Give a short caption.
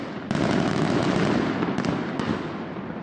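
Aerial firework shells bursting in quick succession.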